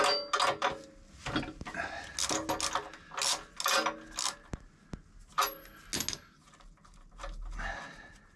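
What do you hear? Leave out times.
Irregular metallic clinks and clanks of a hand tool and small parts being handled on a Lambretta scooter engine, some of the knocks ringing briefly.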